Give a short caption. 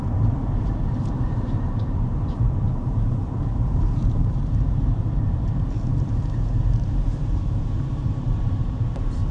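Steady low road and engine rumble heard from inside a moving car's cabin.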